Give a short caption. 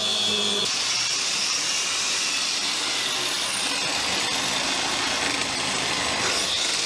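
Handheld power tool cutting steadily into the wooden framing at the base of a rotten, waterlogged freezer enclosure.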